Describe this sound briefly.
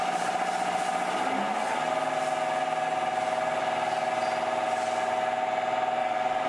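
Diesel fuel-injection test stand running at speed, driving a 10 mm stroker CP3 high-pressure fuel pump.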